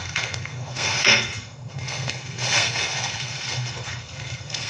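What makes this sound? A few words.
plastic bag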